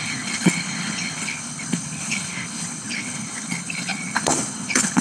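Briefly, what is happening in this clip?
A football struck during a penalty.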